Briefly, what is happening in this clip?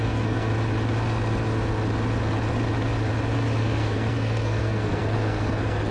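Honda TR200 Fat Cat's air-cooled single-cylinder four-stroke engine running steadily under load, pulling the bike up a rocky climb.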